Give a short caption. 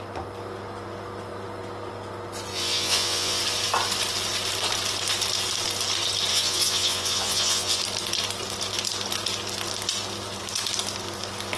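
Oil in a frying pan sizzling faintly.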